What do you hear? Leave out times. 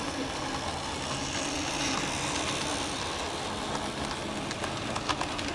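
N scale model train running on the track: the locomotive's small motor humming and the wheels rolling over the rails, with a few light clicks.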